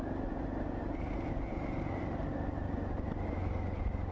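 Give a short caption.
Yamaha MT-03's 660 cc single-cylinder engine running steadily as the motorcycle cruises along a street, heard from the rider's seat.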